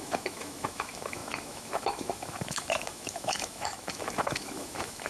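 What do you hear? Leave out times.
Close-up chewing and biting of strawberry chaltteok ice, mochi rice cake wrapped around ice cream.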